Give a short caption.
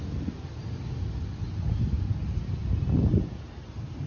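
Wind buffeting the microphone.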